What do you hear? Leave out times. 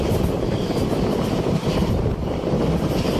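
Passenger train running at speed, heard at an open coach window: a steady rumble of wheels on the track mixed with wind buffeting the microphone.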